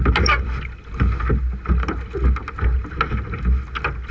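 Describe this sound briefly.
Water splashing and rushing along a K1 sprint kayak as the paddler takes hard paddle strokes, with wind rumbling on the bow-mounted camera's microphone.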